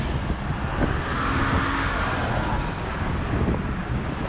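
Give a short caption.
Steady road traffic noise.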